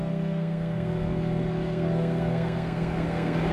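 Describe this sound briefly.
Diesel locomotive engine running with a steady low hum.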